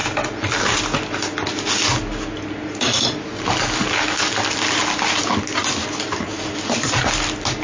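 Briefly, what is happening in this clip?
Crinkling and rustling of plastic wrapping, with scattered light clicks and taps, as a trading-card box is handled and unwrapped by hand.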